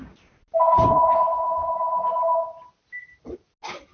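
Telephone ringing: one ring of about two seconds made of two steady tones, followed a moment later by a short, higher beep.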